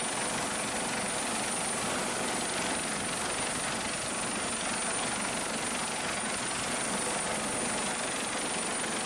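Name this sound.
helicopter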